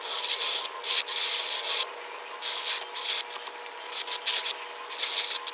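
Flex-nib pen scratching across paper in quick, uneven strokes as big oval loops are drawn in ink; faint.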